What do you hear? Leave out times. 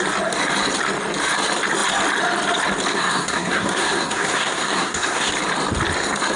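Milking machine running: a steady mechanical hiss with many small clicks and rattles throughout.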